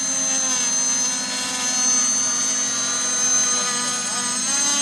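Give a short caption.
Electric multicopter motors and propellers on a 6S battery running hard, blowing air down into burning charcoal to fan it. A steady high whine whose pitch sways.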